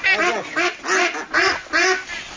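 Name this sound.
waterfowl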